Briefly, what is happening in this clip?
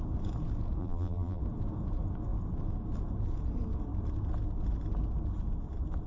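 Steady heavy low rumble of a car driving, road and engine noise, with a few faint clicks. It starts abruptly just after a stretch of silence.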